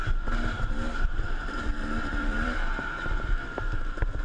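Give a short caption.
KTM dirt bike engine under hard riding, its pitch rising and falling again and again as the throttle is worked and the gears change, over heavy low wind rush on the microphone.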